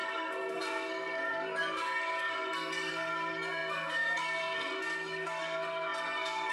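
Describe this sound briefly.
Several swinging bronze church bells ringing together in a continuous peal, heard close up inside the belfry: their strokes overlap and their tones hang on over one another.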